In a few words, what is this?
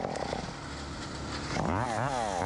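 chainsaw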